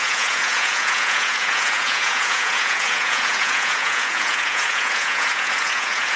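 A live audience applauding steadily.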